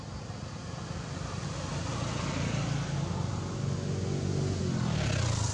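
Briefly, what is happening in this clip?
A motor vehicle passes on the road.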